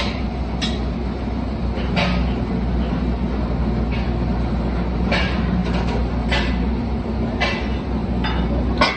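Steady low machine hum of a workshop hydraulic press running while its ram bears down on a bent excavator cylinder rod to straighten it. Sharp metal clinks and knocks come at irregular moments, the loudest near the end.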